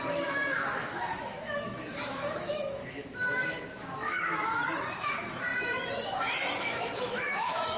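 Young children's voices, chatter and calls, overlapping and continuous, in a large indoor gym hall.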